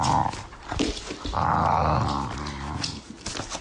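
A dog growling in play during a game of tug, in about three rough bouts, the longest and loudest in the middle, with a few sharp clicks between them.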